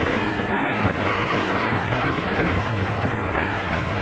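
Studio audience laughing and applauding after a joke.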